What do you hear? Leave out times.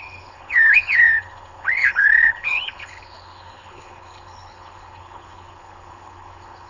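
Birds chirping in several bouts of short, quick, sliding calls, over a steady background hiss.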